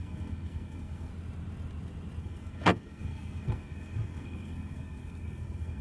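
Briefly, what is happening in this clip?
Low steady rumble of a car idling, heard from inside its cabin.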